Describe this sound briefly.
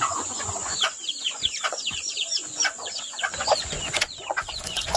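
A flock of chickens clucking and chirping busily as they feed, with a rooster crowing now and then, over a steady high-pitched hum.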